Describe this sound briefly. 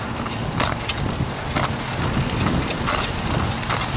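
Ride noise of a bicycle rolling along a concrete path: a steady low rumble with several short, sharp clicks or rattles scattered through.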